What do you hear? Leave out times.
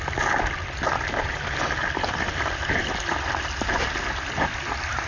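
Footsteps on ice and snow, a run of short, irregular crunches over a steady background rush.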